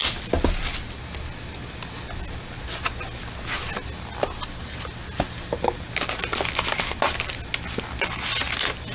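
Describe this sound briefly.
Hands tearing open and crinkling the packaging of Panini Luminance football trading cards, with scattered sharp clicks and taps as the cards and wrappers are handled.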